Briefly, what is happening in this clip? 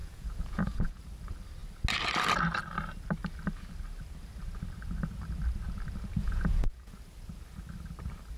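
A hiker's footsteps on a stony, leaf-covered mountain path, with handling noise on the handheld camera.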